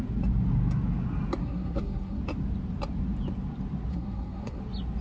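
Popping candy in a piece of Hershey's chocolate crackling in a closed mouth: small sharp pops, roughly two a second and unevenly spaced, over a low steady hum.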